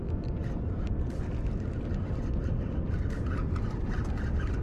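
Steady low rumble of wind buffeting the microphone, with a few light clicks.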